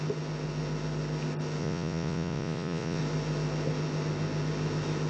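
Steady electrical mains hum in the recording, a low unbroken buzz with a hiss over it.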